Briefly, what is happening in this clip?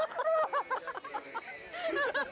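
Several people talking and exclaiming over one another, an indistinct babble of voices.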